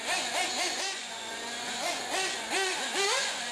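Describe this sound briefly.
Small nitro engines of two 1/8-scale R/C off-road buggies revving up and falling back again and again around the track. The whines rise and drop in quick, overlapping bursts.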